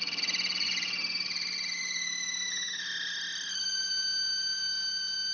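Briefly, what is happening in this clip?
Metal lathe boring a steel workpiece, the cutting tool squealing against the metal as it cuts.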